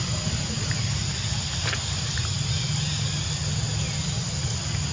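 Steady outdoor ambience: a constant low rumble with a faint, unbroken high insect drone above it, and a couple of faint clicks about two seconds in.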